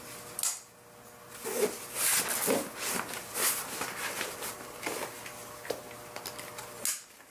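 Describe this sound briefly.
Handling and cinching a Mosko Moto Reckless 80 soft motorcycle saddlebag: nylon fabric and webbing straps rustling as they are pulled and folded.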